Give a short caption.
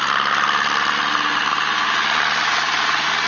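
Zetor 7211 tractor's four-cylinder diesel engine running steadily under load while driving a drum mower, over a continuous hiss from the mower and cut grass. The engine note shifts slightly in pitch a few times.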